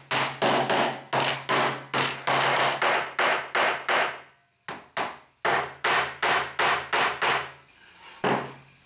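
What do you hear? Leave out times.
Wooden mallet tapping wooden dowels into glued holes in chestnut boards.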